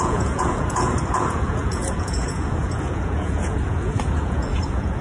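Footsteps on wet pavement: a quick run of sharp clicking steps in the first second and a half and one more about four seconds in, over a steady low outdoor rumble.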